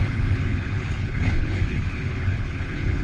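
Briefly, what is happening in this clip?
Honda CRF450 motocross bike's single-cylinder four-stroke engine at close range, its revs rising and falling over and over as it is ridden hard around a dirt track.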